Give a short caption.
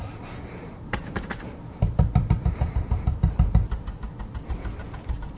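Small paintbrush dabbing and brushing chalk paint onto a wooden paddle handle: faint, quick taps.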